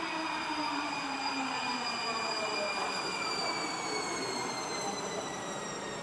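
Warsaw Metro train slowing down, its traction motors whining in several tones that fall steadily in pitch as it brakes, over loud wheel and rail noise.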